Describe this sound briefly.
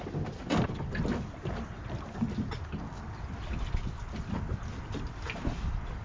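Wind buffeting the microphone over small waves slapping against a metal jon boat's hull.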